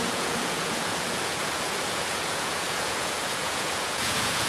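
Creek water rushing, a steady hiss. About three and a half seconds in it cuts suddenly to louder, closer rushing water at a creek crossing.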